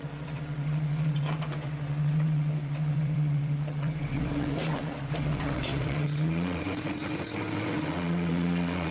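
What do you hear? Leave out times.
Rock crawler buggy's engine revving up and falling back repeatedly as it works up a boulder ledge, with sharp knocks and scrapes from tyres and chassis on rock.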